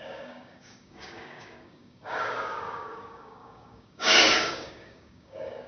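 A man breathing hard while recovering from exercise, with his heart rate still up. He gives a long exhale about two seconds in, then a sharper, louder breath out about a second later, with softer breaths around them.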